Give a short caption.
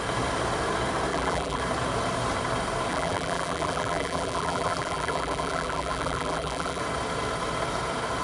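Canteen cup of water heating over an Esbit fuel tablet topped up with alcohol.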